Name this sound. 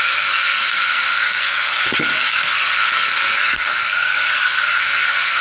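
model train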